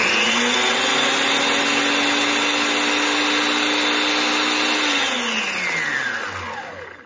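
Central Machinery 40981 12-inch band saw's motor and belt-driven wheel running with the blade removed: switched on, it comes up to speed almost at once and runs steadily, then is switched off about five seconds in and coasts down in falling pitch to a stop. It sounds how it's supposed to, running smoothly after the cleanup.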